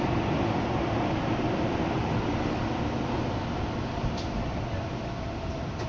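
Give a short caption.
Keihan Main Line train heard from inside the car: steady running rumble that eases as the train slows into a station.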